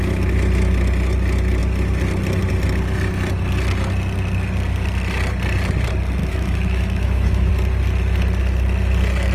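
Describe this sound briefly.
Perkins diesel engine of a 2017 Alpin M60 skid steer running.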